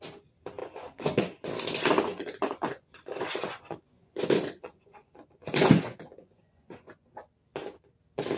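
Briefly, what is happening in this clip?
Lego spinning tops spinning and knocking together, hard plastic clattering in short bursts.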